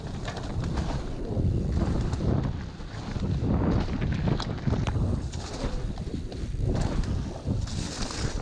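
Wind buffeting an action camera's microphone over tyre noise and rattle from a mountain bike riding fast down a muddy, leaf-covered trail, with scattered sharp knocks from the bike and a burst of hiss near the end.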